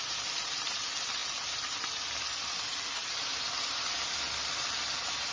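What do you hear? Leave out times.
Small pieces of chicken frying in oil in a non-stick pan: a steady, even sizzle.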